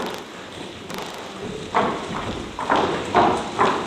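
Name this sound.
footsteps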